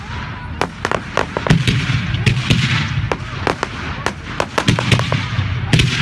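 Fireworks display: firework bursts in sharp, irregular bangs, several a second, over a steady crackling hiss.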